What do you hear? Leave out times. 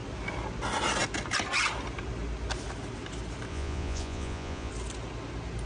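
Paper trimmer cutting a sheet of paper.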